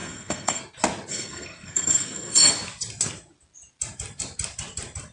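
Steel flour sieve being tapped and shaken over a glass bowl to sift flour and baking powder: light irregular taps, one sharper knock about two seconds in, then a quick, even run of small ticks from about three and a half seconds in.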